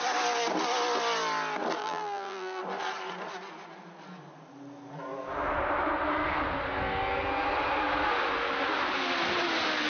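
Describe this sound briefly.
Hill climb race car engines at full throttle, each rising in pitch and dropping back at the gear changes as the cars climb the course.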